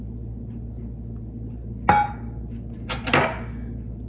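A metal measuring cup knocks against a stainless steel saucepan with one short ringing clink about two seconds in, then a few quick clicks and a brief rustle about a second later.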